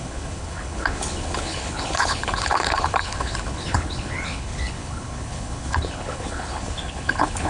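Scattered sharp snaps and crackles of twigs and leafy brush, with a denser burst of rustling about two and a half seconds in and loud single snaps about a half and five and a half seconds in. A faint short bird call is heard near the middle.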